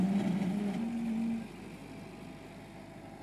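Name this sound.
tractor engine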